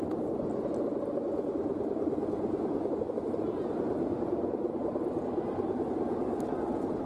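Steady droning hum of many kite hummers (sendaren bows strung on the kites) buzzing in the wind, several pitches wavering together.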